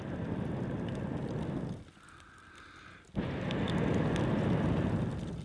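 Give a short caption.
A man blowing hard on smouldering campfire embers to rekindle them, three long rushing blows of breath with short inhales between.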